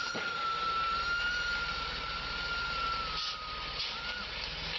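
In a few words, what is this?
truck engine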